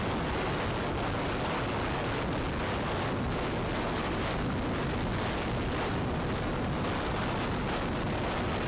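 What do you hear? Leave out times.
Wind rushing over a camera on the wing of an electric E-flite Cessna 150 Carbon-Z RC plane in flight.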